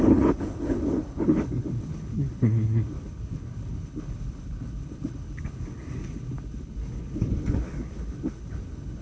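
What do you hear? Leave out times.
Footsteps and handling noise from a handheld camera carried through a house.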